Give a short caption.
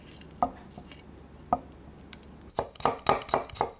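Chef's knife chopping garlic cloves on a wooden cutting board. First come a few separate cuts.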